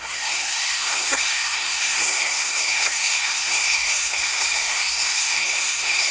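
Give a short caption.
Bosch EasyCut 12 cordless nanoBlade mini saw cutting through a wooden batten.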